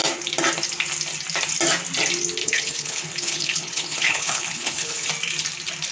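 Curry leaves, mustard seeds and slit green chillies sizzling in hot oil in a metal kadai, with scattered sharp pops and crackles through the hiss. This is the spluttering of a tempering (tadka) as the seasoning fries.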